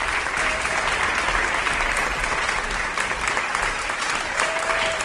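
Audience applauding steadily, a dense patter of many hands clapping at an even level.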